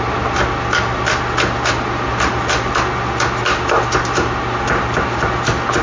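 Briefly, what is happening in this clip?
Kitchen knife chopping garlic on a wooden cutting board: irregular runs of sharp knocks over a steady hum.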